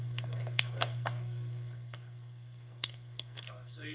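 A few sharp clicks and taps: two close together about a second in, a louder one near three seconds, then smaller ticks, over a steady low electrical hum.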